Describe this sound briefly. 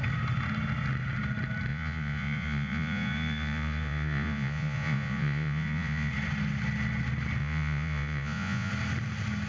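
Westfield's 5-litre V8 engine running hard on a track lap, revs climbing and dropping back at gear changes, with wind noise over the open car.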